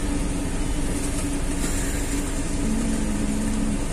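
Car engine idling, heard from inside the cabin as a steady low hum, with a short lower tone joining in near the end.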